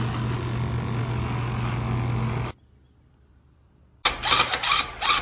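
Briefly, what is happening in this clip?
Electric handheld rug-tufting gun running: a steady high whine over a fast mechanical chatter, started and stopped in quick short bursts.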